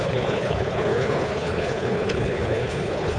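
Steady hubbub of many people talking at once in a large hall.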